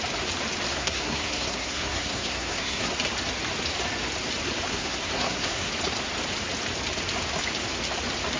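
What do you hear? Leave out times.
Heavy rain falling steadily: an even rushing hiss with many individual drops ticking through it, unchanging throughout.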